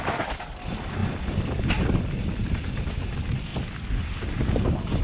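Wind buffeting the camera microphone during a fast mountain-bike descent on a dirt trail, with the tyres rolling over dirt and stones and the bike giving scattered knocks and rattles, the sharpest about one and a half seconds in and near the end.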